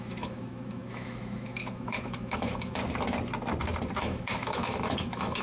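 Irregular small plastic clicks and taps from hands handling a smoke detector's plastic base and its wiring, growing busier from about two seconds in, over a faint steady hum.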